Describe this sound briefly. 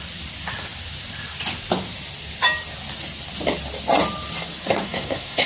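Steel slotted spatula scraping and knocking irregularly against a kadai as chopped vegetables and spices are stirred, over a faint steady sizzle of frying.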